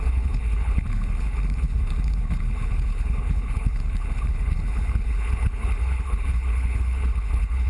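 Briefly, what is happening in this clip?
Steady wind rumble and buffeting on the microphone of a GoPro mounted on a road bike's handlebars while descending, a loud deep rumble with a hiss above it.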